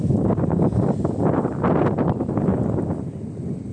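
Wind buffeting a phone's microphone, a loud, gusty rumble that rises and falls and eases off toward the end.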